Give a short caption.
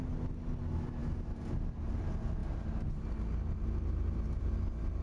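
Dennis Trident 2 double-decker bus with Alexander ALX400 body, heard from a passenger seat inside: the engine and driveline running under way, with a deep hum throughout.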